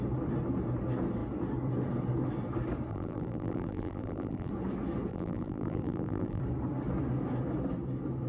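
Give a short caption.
JR Yokohama Line E233-series electric train running at speed, heard inside the driver's cab: a steady hum of motors and wheels on rail.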